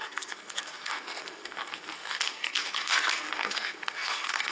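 Crinkling and crackling of packaging handled by hand: a small cardboard box holding a lighter's charging cable being opened, with many short irregular crackles and light clicks.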